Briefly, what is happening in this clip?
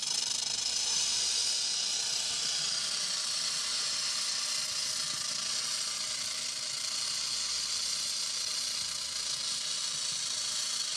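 Rattlesnake rattling its tail: a steady, high buzz that keeps on without a break.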